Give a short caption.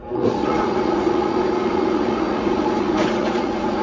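Countertop blender switched on with a click and running steadily at high speed.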